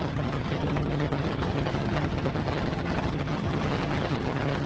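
Loud, steady wind roaring and buffeting the microphone during a parachute jump.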